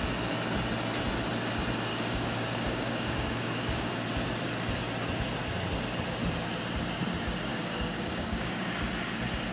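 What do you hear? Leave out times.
Mobile crane's diesel engine running steadily under load while hoisting a precast concrete wall panel, a constant low hum under a broad rushing noise.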